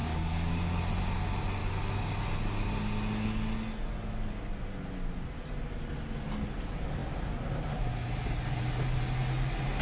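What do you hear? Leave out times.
Toyota Yaris D-4D turbodiesel race car engine heard from inside the stripped cabin under hard acceleration.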